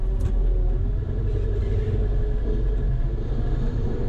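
Caterpillar 914G wheel loader's diesel engine running steadily as the loader drives forward, with a steady whine over the low engine rumble.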